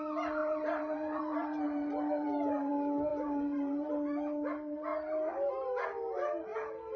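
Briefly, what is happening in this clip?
Wolfdogs and a wolf howling together in a chorus of overlapping, wavering howls.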